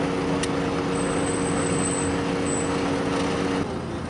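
Steady hum of an idling vehicle, two even tones over a low rumble. Near the end the hum gives way to a quieter, lower rumble. A single short click comes about half a second in.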